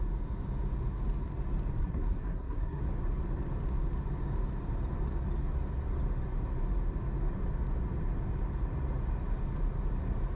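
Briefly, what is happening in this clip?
A car driving along a road: a continuous low rumble of engine and road noise, steady throughout.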